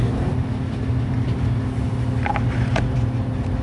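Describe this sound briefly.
A steady low mechanical hum from a running motor.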